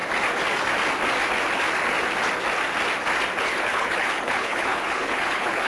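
Audience applauding, a dense even clapping that swells in at the start and keeps going.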